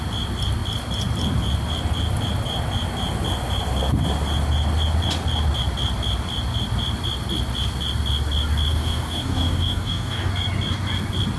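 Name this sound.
cricket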